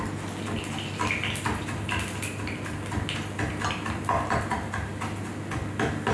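Irregular clinks and scrapes of cooking utensils: a metal fork working in a frying pan and a spoon stirring in a mixing bowl.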